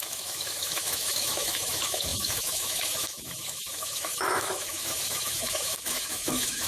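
Freshly added chopped onions sizzling in hot oil in a pot, a steady crackling hiss, with a few knocks and scrapes of a wooden spatula.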